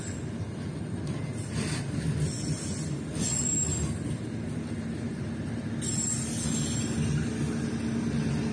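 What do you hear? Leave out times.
Long passenger train rolling slowly past close by: a steady rumble of coach wheels on the rails.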